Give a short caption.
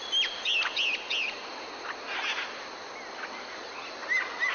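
Mixed songbirds chirping and whistling: short calls, slurred whistles and quick trills scattered throughout.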